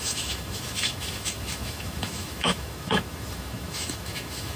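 Two light, sharp clicks about half a second apart, a little past halfway through, from painting tools being handled. Around them, faint soft ticks over quiet room tone.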